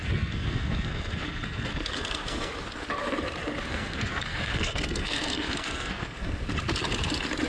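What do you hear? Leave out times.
Mountain bike riding down a dirt trail: tyres rolling over dirt and pine needles, and the bike rattling and knocking over bumps and roots.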